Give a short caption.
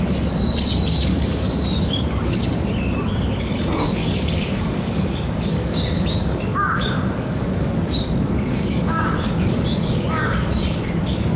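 Wild birds calling.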